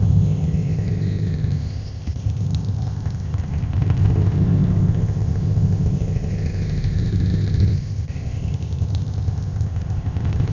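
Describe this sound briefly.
Touring motorcycle's engine running as the bike circles through a turn. It drops off as the rider slows on the front brake.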